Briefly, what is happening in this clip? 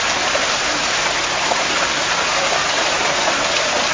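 Small waterfall running over rocks into a shallow pool: a steady rush and splash of falling water.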